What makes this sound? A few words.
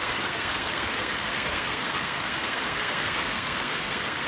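rain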